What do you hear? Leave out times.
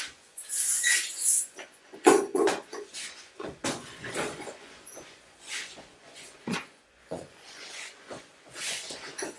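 Irregular knocks, clicks and clinks of small hard objects being picked up, moved and rummaged through, with short rustles in between.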